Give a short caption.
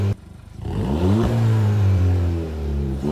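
Stock exhausts of two stationary cars being free-revved in repeated blips, each rev rising and falling.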